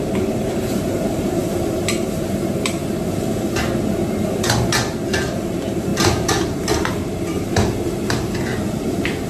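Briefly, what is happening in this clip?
Metal wok spatula and ladle clanking and scraping against a wok as rice vermicelli is stir-fried, in many quick irregular strikes, over the steady rush of the lit gas wok burner.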